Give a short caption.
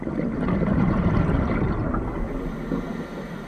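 Scuba diver breathing through a regulator underwater: a hissing inhale.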